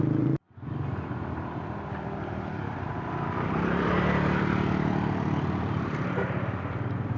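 Motorcycle engines on a road. A close engine breaks off abruptly just under half a second in. Then a motorbike carrying two riders passes close, its engine swelling to a peak about three and a half seconds in and fading as it rides away.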